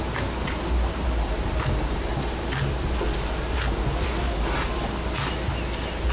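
Cloud slime being squished and stretched by hand, giving short crackling clicks about once a second over a low hum.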